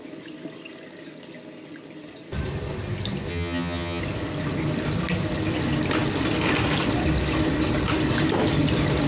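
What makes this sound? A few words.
water tap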